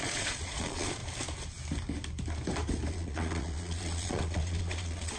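Packaging crinkling and rustling as a case of metal cigar cutters is handled and pulled from a shipping box, with a few light knocks.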